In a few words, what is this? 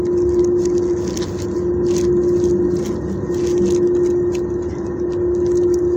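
machine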